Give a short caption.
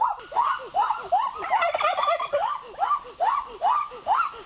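Domestic turkeys calling.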